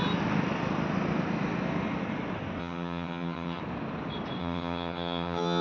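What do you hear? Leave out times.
Congested highway traffic: cars, trucks and motorcycles passing slowly with steady road noise.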